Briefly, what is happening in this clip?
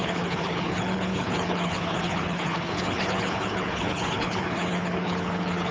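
Excavator engine and hydraulic system running steadily while powering a hydraulic pile cutter clamped around a concrete pile: a constant low hum under a broad mechanical rush.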